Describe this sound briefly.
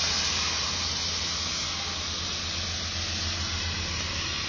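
Steady hiss of rain falling and tyres spraying on a wet road, with a steady low hum underneath.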